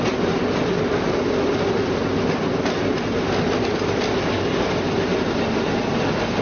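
Railroad motorcar (track speeder) running along the rails: a steady engine drone with occasional clicks of the wheels over rail joints.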